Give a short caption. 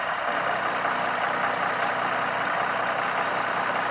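John Deere 4555 tractor's 7.6-litre six-cylinder diesel engine running steadily, with a few brief sharper noises over it.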